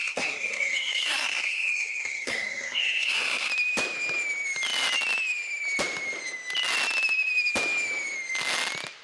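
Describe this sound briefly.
Russkaya Pirotekhnika 'Alye Parusa' PC6515 fireworks cake, 36 shots of 0.8-inch calibre, firing.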